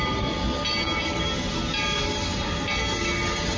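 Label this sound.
locomotive bell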